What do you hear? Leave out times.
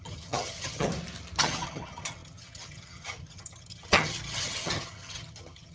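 Handling noise: irregular knocks and scrapes of metal being touched.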